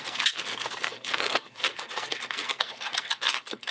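Inflated latex 260 twisting balloons rubbing against each other and the hands as one balloon is twisted onto pinch twists and wrapped around the others: an irregular run of short scrapes and squeaks.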